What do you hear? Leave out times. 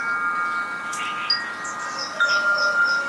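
Metal wind chime ringing.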